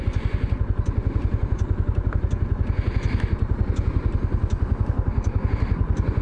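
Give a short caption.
Kymco Xciting 500 maxi-scooter's single-cylinder engine running while ridden.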